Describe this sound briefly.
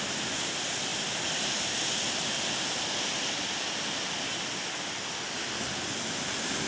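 Heavy hurricane surf breaking against a seawall and rocks: a steady rush of crashing waves and churning white water that swells and eases.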